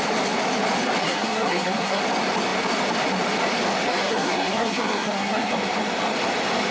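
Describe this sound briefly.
Wheels of a long JR Freight container train of Koki flat wagons rolling past at close range: steady, loud wheel-on-rail noise from the passing wagons.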